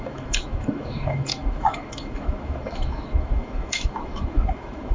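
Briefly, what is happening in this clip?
Close-miked chewing of muscadine grapes.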